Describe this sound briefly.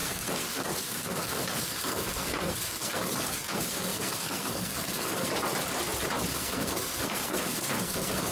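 Rain drumming steadily on a tin roof, with many single drops landing as sharp, irregular ticks. A bird calls in the background.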